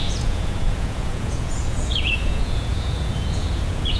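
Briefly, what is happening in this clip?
Birds calling over a low steady rumble.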